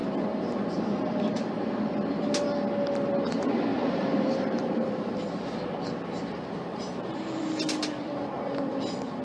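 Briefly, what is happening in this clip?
Inside a Class 185 diesel multiple unit under way: a steady rumble of wheels on the rails and the underfloor diesel, with drawn-out whining tones that sink slowly in pitch as the train slows on its approach to a station.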